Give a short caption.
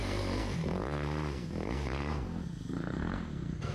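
Dirt bike engine running and being revved.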